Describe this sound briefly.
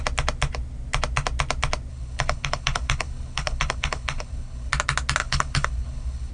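Typing on a Zuoya GMK81 mechanical keyboard with Gateron Milky Yellow Pro linear switches and PBT dye-sub keycaps.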